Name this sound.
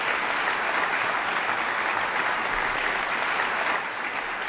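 audience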